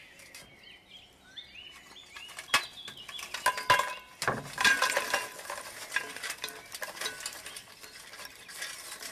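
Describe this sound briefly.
Lump charcoal being stirred and turned with metal tongs in a cast-iron skillet: pieces clinking and knocking against each other.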